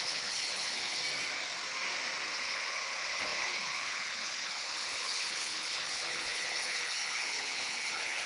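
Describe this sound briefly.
Angle grinder running continuously, its disc grinding the edge of a round stainless steel plate: a harsh, steady hiss with a constant motor whine beneath it.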